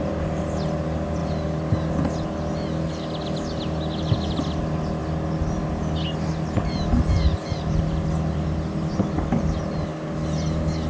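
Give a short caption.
Motorboat engine running steadily, the net fishermen's boat driving fish toward their nets. Small birds chirp over it, and there are a few sharp knocks.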